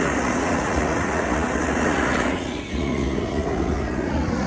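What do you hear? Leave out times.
Long-wand gas torch (a weed-burner type) running with a steady rushing hiss as its flame chars a wooden box.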